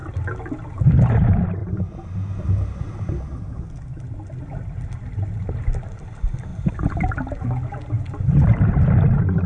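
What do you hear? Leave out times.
Scuba regulator exhaust underwater.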